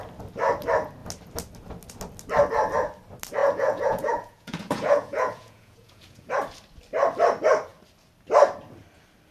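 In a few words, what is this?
dog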